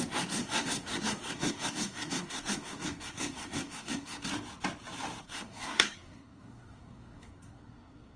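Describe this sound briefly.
Handsaw cutting a slot into 3-inch Schedule 40 ABS plastic pipe with quick, even back-and-forth strokes.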